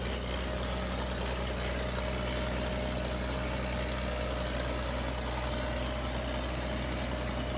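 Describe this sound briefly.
Heavy engine idling steadily.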